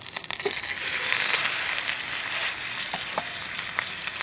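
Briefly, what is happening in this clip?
Elk steak frying in melted butter in a stainless steel pan over a small wood-burning stove.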